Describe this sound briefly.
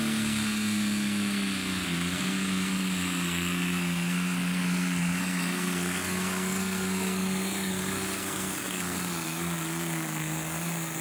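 Competition pulling tractor's engine running flat out under load as it drags the sled down the track.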